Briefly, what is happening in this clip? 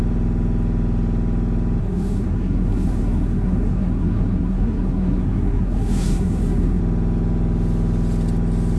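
Chevrolet Cruze 1.7 four-cylinder turbodiesel held at a steady 2,500 rpm, a constant even drone, warming toward operating temperature to clear a freshly chemically cleaned diesel particulate filter.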